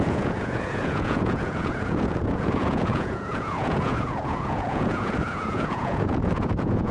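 Wind rumbling on the microphone, a steady noise throughout, with a few wavering tones sliding up and down through the middle.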